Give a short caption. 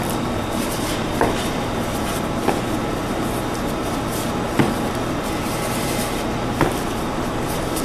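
Gloved hands tossing marinated karaage chicken pieces in flour in a stainless steel tray, with several sharp knocks as hands and pieces hit the metal pan and plastic tub, over a steady background hum.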